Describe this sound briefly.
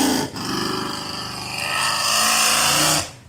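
Jeep engine revving hard in repeated surges, rising and falling, as it spins its mud tires through a mud pit.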